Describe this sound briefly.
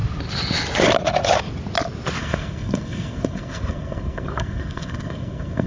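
Hand handling of a plastic jar as its lid is worked open.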